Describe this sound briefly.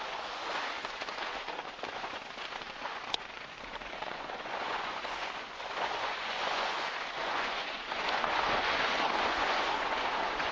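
Crackling, scraping hiss of edges sliding over summer snow on a fast run downhill.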